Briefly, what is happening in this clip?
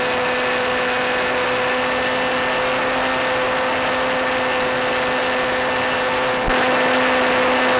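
Model airplane's motor and spinning propeller heard from on board: a steady hum with a held tone and many overtones.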